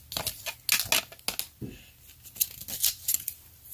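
Miniature plastic doll accessories being handled and lifted out of a small plastic toy suitcase: a series of short, sharp clicks and taps at irregular intervals, with light rustling.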